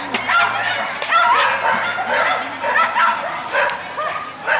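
A dog barking over and over in short, high yaps, about two a second.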